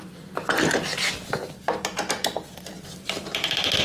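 Light clicks, taps and scraping from hand-tightening a router table fence, metal and plastic parts being handled. Near the end comes a quick run of rapid clicks.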